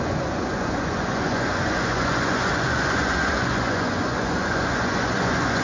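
Steady rumble of vehicles at a street level crossing, swelling a little about two and a half seconds in; no crossing bell is heard.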